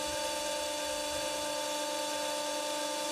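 Bosch EPS 815 diesel test bench running, a steady mechanical whine at an unchanging pitch over a strong hiss.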